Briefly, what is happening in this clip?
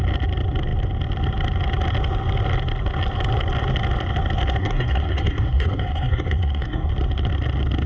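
Racing engine running hard at steady revs, a continuous buzzing drone with no rises or drops in pitch.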